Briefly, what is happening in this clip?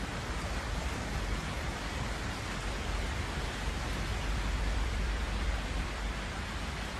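Steady rain falling on a wet city street and rooftops, a constant hiss of water.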